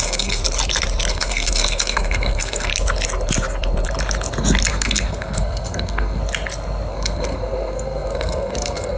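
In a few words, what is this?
dog chewing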